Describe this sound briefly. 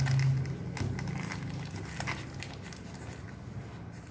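Newborn Siberian husky puppies nursing, with scattered small wet suckling clicks.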